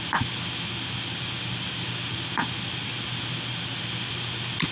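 Three single computer mouse clicks, about two seconds apart, over near silence.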